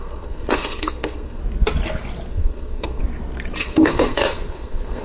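Metal ladle scooping shredded jelly from a stainless steel pot, clinking against the pot: single sharp clinks about a second and two seconds in, then a quick run of louder knocks about four seconds in.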